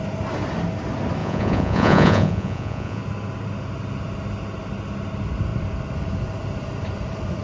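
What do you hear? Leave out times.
Sany SY265C excavator's Cummins QSB6.7 diesel engine idling steadily. A few short knocks sound over it.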